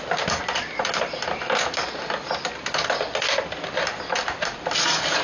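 Irregular light clicks and taps of laser-cut plywood model-kit parts being handled and pressed together on the wooden hurdy-gurdy body.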